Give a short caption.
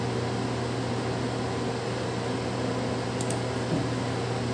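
Steady fan-like running noise with a constant low hum, the room tone of running machinery.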